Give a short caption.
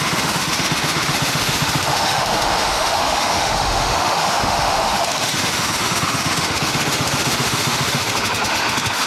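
Go-kart's small gas engine running at full throttle during a burnout, a rapid pulsing engine note mixed with the hiss of the rear tire spinning on asphalt.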